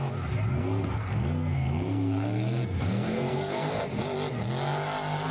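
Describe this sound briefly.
Monster truck engine revving as the truck drives across the dirt arena, pitch climbing and falling several times.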